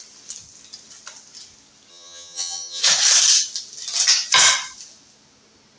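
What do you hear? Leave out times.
Kitchen handling noises as an onion is prepared for slicing.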